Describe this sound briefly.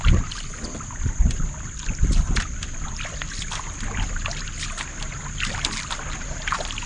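Paddle strokes and water swishing along the hull of a Wenonah J-210 marathon racing canoe, with irregular low buffeting on the microphone and a steady high-pitched drone.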